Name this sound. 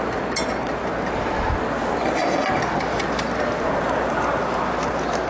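kitchen utensils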